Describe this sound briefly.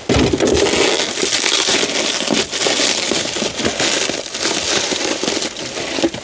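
A cardboard box being opened and unpacked by hand: irregular crinkling and rustling of the packaging.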